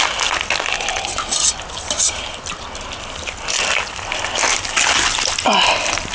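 Dogs and cats eating meat porridge from bowls: wet, irregular chewing and lapping with small clicks and scrapes.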